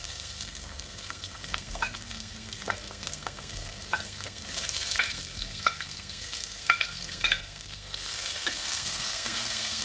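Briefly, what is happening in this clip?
Onion, garlic and spices frying in oil in a clay pot, with a spatula scraping and tapping against the pot.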